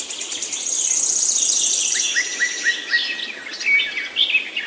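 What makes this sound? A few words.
bird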